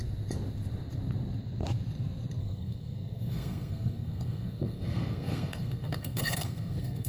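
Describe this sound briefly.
Scattered light metal clicks and taps as a Holley carburetor's secondary fuel bowl and metering block are handled and fitted by hand.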